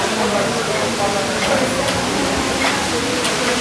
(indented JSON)
{
  "title": "Lisbon, Rua das Flores de Santa Cruz, Castelo - dinner",
  "date": "2013-09-26 14:25:00",
  "description": "recorded in a narrow street. sounds of residents having dinner, watching tv and talking coming from the open windows. a couple of tourists walks by.",
  "latitude": "38.71",
  "longitude": "-9.13",
  "altitude": "94",
  "timezone": "Europe/Lisbon"
}